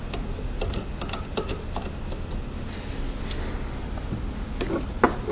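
Scattered faint clicks and small metallic taps from the brass soap injector on a pressure washer pump being handled and threaded back on by hand, with a few sharper clicks about four and a half seconds in, over a low steady hum.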